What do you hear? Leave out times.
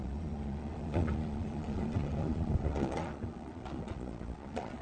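Front-loader garbage truck with a Curotto-Can automated arm: diesel engine running with a steady whine while the arm grabs a wheeled trash cart, tips it to empty it and sets it back down, with repeated knocks and clatter of the cart and arm.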